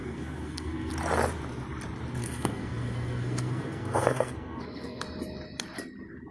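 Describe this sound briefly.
Eating sounds: steel spoons clinking and scraping against steel bowls, with chewing, heard as scattered clicks and knocks.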